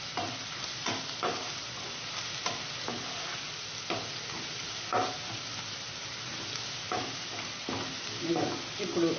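Sliced onions and green chillies sizzling in oil in a nonstick pan, stirred with a wooden spatula that knocks against the pan about once a second, the loudest knock about four and a half seconds in. The onions are browning, changing colour in the oil.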